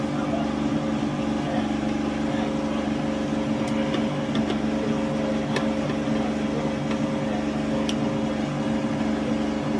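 Steady hum of a power generator running, with a few faint clicks of a screwdriver driving screws into a metal bracket.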